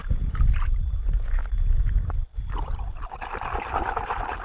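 Hands digging and scraping through sand in a toy dump truck's bed to search for buried toys: a gritty rustling with a low rumble over the first half.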